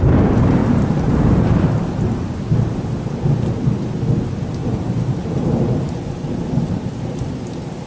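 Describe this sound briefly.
Steady rain falling on a small tent, heard from inside.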